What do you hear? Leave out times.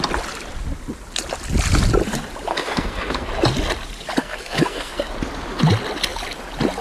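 Shallow water splashing and sloshing in short, irregular bursts, with wind rumbling on the microphone.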